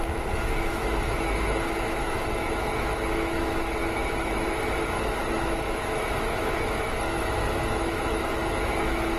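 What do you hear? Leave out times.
Apple Xserve G5 server's cooling fans running steadily at idle, a constant rush of air with several steady whining tones on top.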